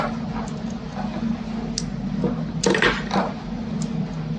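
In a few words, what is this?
wire connector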